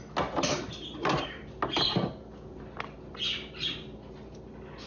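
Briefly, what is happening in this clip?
Scattered clinks and knocks of a metal espresso portafilter and tamper being handled on a stone countertop, with a few short high chirps in between.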